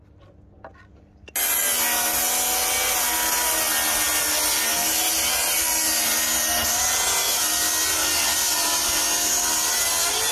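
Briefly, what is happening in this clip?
A Makita cordless sliding miter saw cutting wood.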